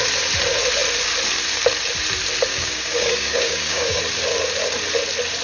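Ginger and garlic paste sizzling in hot oil in a nonstick pan, stirred with a wooden spoon that scrapes round the pan in steady strokes a few times a second. Two sharp clicks of the spoon against the pan come near the middle.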